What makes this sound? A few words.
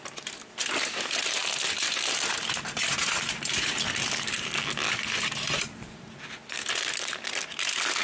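foil wrapper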